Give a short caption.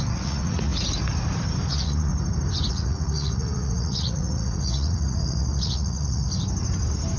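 Crickets chirping in a garden.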